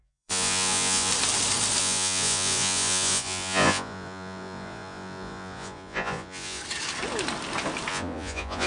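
Food sizzling in a frying pan. The sizzle starts abruptly after about a second of near silence, runs loud for about three seconds, then settles to a quieter hiss. Scattered clicks and knocks of kitchen utensils sound through the quieter part.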